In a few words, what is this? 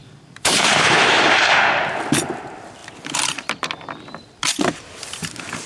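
rifle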